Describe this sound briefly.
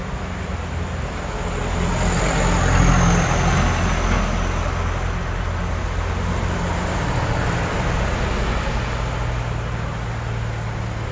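Road traffic passing on a wet road.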